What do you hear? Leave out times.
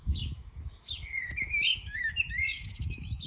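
Eurasian blackbird singing.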